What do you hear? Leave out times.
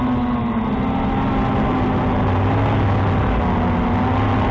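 Small quadcopter drone's electric motors and propellers buzzing in flight, heard close up from its own onboard camera.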